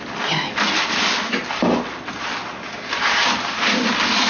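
Parchment paper rustling as hands work a flour-dusted piece of biscuit dough on it, with a single sharp thump on the table a little under two seconds in.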